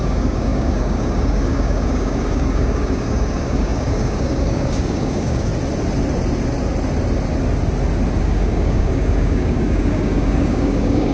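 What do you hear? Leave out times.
Indian Railways electric locomotive moving past close by with a loud, steady whir and rumble, the sound of its cooling blowers and running gear.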